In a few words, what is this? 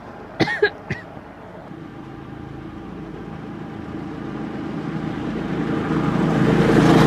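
go-kart engine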